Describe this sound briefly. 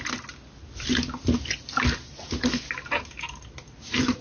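Clear jelly slime being pressed, squeezed and kneaded by hand: runs of quick, wet, sticky clicks and pops as the slime is squashed and pulled apart.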